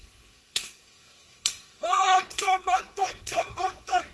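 Two male dancers performing a haka: three sharp slaps of hands on the body in the first two seconds, then loud rhythmic shouted chanting in unison from about two seconds in.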